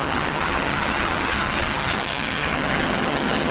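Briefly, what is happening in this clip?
Steady rain falling, an even hiss.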